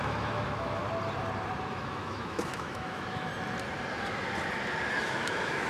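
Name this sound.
vehicle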